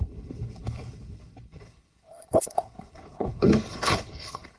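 Hands handling a small cardboard box: light taps and knocks against the table, then a brief burst of cardboard scraping and rustling about three and a half to four and a half seconds in as the box's top flap is worked open.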